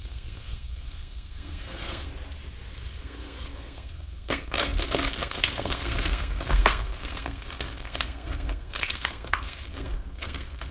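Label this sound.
gym chalk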